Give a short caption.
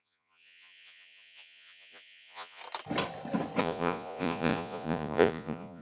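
Metal clinks and rattles of an engine hanging on a hoist chain as it is lowered into the engine bay.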